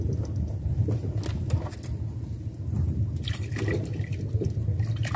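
Water splashing and dripping as a cast fishing rig with its bait lands in the water close by, over a steady low hum.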